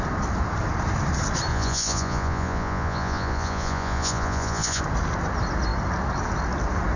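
A few brief scrapes and crunches of a hand tool working snow and ice at the edge of an ice-fishing hole, in two short bursts about one and a half and four and a half seconds in, over a steady low background rumble.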